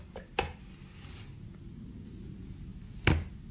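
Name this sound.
cat pawing tablet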